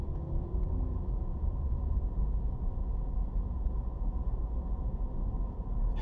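A car driving along a paved road, heard from inside the cabin: a steady low rumble of engine and road noise.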